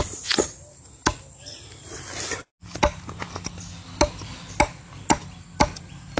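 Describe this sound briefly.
Iron-bladed hand tools chopping into a wooden log to hollow out the bowl of a wooden mortar.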